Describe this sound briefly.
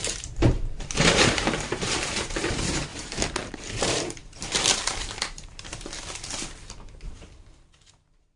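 Paper food wrapper crinkling and rustling in irregular bursts as it is handled and pulled back from a pitta sandwich.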